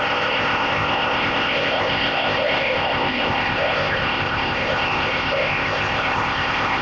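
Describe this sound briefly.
CB radio speaker receiving a noisy incoming transmission.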